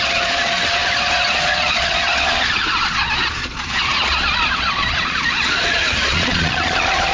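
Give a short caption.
Electric motors of two toy remote-control stunt cars whining steadily as they drive, over a busy crackle of wheels on dirt and gravel.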